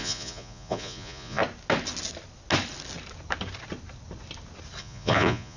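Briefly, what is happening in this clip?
Hand roller spreading wet glue over a flat board, with a sticky tearing crackle and irregular clicks and knocks of the roller frame and the glue cup against the board and bench.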